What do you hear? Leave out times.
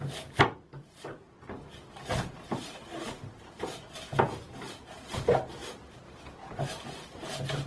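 A goat working its head against a red fixture on a wooden plank wall.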